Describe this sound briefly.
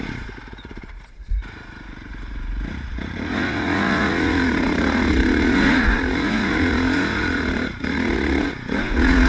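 Honda dirt bike engine revving up and down as it is ridden along a rough wooded trail, the throttle opening and closing again and again.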